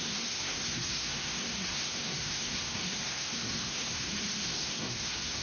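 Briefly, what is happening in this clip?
Large Tesla coil firing, its electric arcs making a loud, steady hissing buzz with a few faint steady tones beneath.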